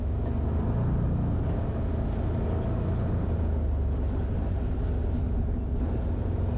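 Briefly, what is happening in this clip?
Side-by-side off-road vehicle's engine running at a steady low drone while driving on a dirt track, heard from the driver's seat.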